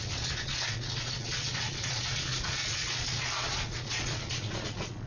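Foil wrapper of a Panini Mosaic basketball card pack being torn open and crinkled by hands in nitrile gloves, an irregular crackling that thins out near the end.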